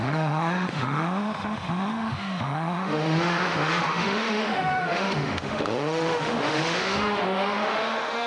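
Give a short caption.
Toyota Celica GT-Four ST165's turbocharged 2.0-litre four-cylinder engine under hard driving, its revs rising and falling again and again through throttle lifts and gear changes.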